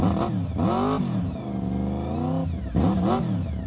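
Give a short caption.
A 1990 Honda VFR750F's V4 engine idling loudly with its slip-on silencer removed.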